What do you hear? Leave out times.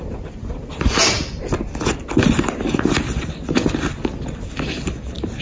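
A Ragdoll kitten clawing and biting into a cardboard tissue box, pulling tissues out.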